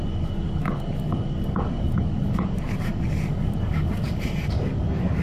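Kitchen knife cutting through a baked egg pie's pastry crust in an aluminium foil tin: five crisp ticks over about two seconds as the blade cuts, over a steady low hum.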